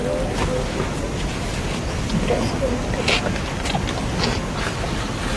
Boven-Suriname, Suriname - school children sing national anthem in the morning before class in Pokigron
school children sing national anthem in the morning before class in Pokigron